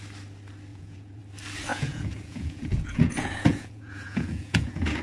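Plastic clicks and knocks from the fridge's drawers and shelves being handled, a run of clunks starting about two seconds in, over a steady low hum.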